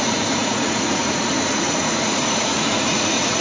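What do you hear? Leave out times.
HDPE pipe extrusion line running.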